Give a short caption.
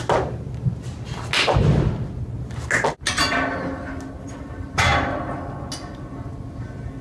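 A sequence of gym sounds.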